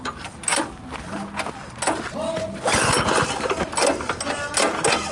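A string of sharp clicks and knocks, about seven of them at uneven spacing, from hands working the controls and parts of a gas-engine plate compactor. The engine is not running.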